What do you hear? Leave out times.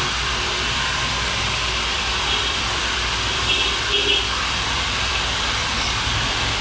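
Handheld hair dryer blowing steadily.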